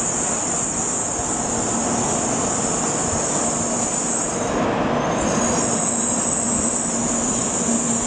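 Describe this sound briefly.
N700 series Shinkansen train running slowly along the station platform, a steady rolling rumble of wheels and running gear.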